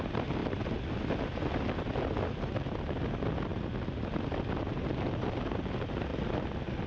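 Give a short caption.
Honda Hornet 900 inline-four motorcycle engine running steadily under way, mixed with heavy wind rush over the microphone.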